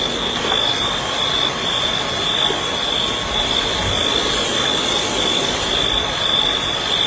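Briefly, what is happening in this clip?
Steady night chorus of calling insects and frogs: a continuous high trill over an even hiss.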